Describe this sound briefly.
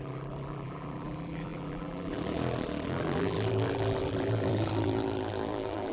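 Drag-racing motorcycle engine running at a steady pitch.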